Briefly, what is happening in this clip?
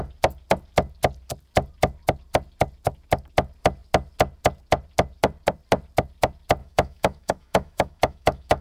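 Cleaver mincing garlic on a thick wooden chopping block.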